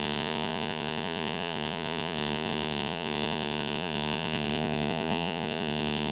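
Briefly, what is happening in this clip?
Large long-bar chainsaw cutting into the base of a huge tree trunk during felling. For long stretches the engine holds a steady full-throttle pitch in the cut.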